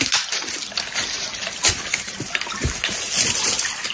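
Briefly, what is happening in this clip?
Small stream trickling steadily, with scattered clicks and knocks over it.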